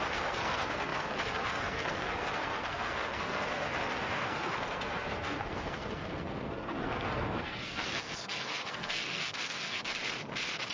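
Wind buffeting the microphone over the road noise of a moving vehicle, a loud, heavy rumble. About two-thirds of the way through the low rumble eases, leaving a higher hiss with many small crackles.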